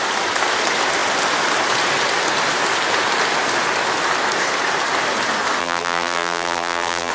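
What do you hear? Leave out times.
A large church congregation applauding.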